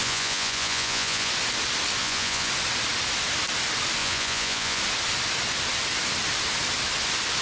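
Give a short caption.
Steady rain falling: an even, unbroken hiss with a low rumble underneath.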